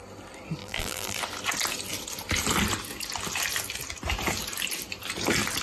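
Wet squelching of raw pork chunks in a sticky tocino marinade as a gloved hand squeezes and turns them in a foil tray, in irregular bursts beginning about half a second in.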